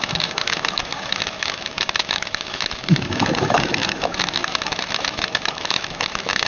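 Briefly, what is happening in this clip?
Underwater sound through a dive camera's housing: a dense crackle of clicks.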